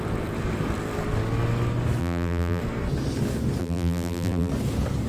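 Snowmobile engine running steadily, heard from on board while riding, with wind buffeting the microphone.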